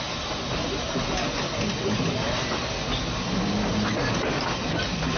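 Riding in a small steam-hauled train: the steady rumble and hiss of the moving carriage, with wheel clicks over the rails and a cluster of sharper clicks and knocks about four seconds in.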